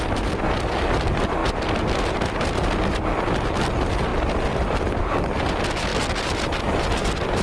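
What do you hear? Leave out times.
JNR 185 series electric train running at speed: a steady rushing noise with many small clicks and knocks.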